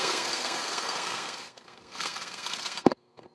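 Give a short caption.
Hands restocking kitchen containers: plastic snack bags rustling, dry food rattling into containers, and glass jars and lids clinking. These come as a busy run of short scrapes, clicks and crackles.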